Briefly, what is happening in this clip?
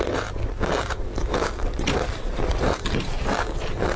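Close-up chewing of soft, powdery matcha-coated ice.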